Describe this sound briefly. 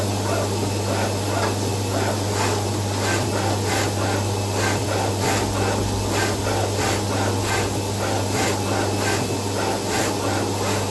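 Vulcan FC-500VC flatbed cutting plotter at work while it reads its registration marks: a steady low hum, with the tool head and gantry moving about in rapid clicks and whirs.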